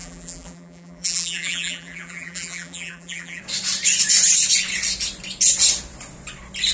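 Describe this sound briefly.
A small conure bathing in a shallow dish of water, beating its wet wings and splashing.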